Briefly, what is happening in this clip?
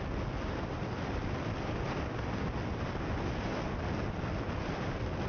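Wind buffeting the microphone of a camera mounted on a chopper motorcycle riding at road speed, with the bike's engine running steadily underneath.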